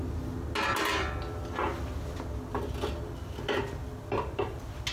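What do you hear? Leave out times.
Metal clatter from a Pit Barrel Cooker's steel drum and its fittings.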